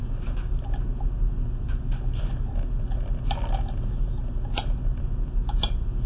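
Light metal clicks and scrapes as a metal spring retainer is pressed down against the spring and turned to seat it inside the brass body of a pressure vacuum breaker, with three sharper clicks about three and a half, four and a half and five and a half seconds in. A steady low hum runs underneath.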